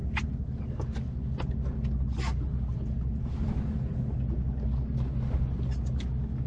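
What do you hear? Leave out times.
Boat motor running with a steady low hum.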